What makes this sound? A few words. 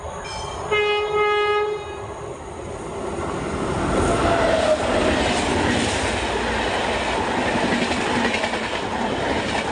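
passenger train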